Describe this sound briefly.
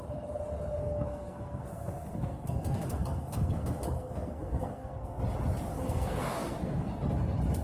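Vehicle travelling along a road: a steady low rumble of engine and road noise, with a faint whine that sinks slowly in pitch.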